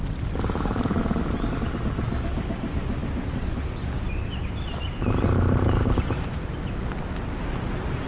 two trees, piramida - trees creak, may winds, walk around